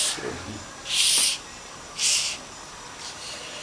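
Pen scratching across a card in three short strokes about a second apart, as a letter is written.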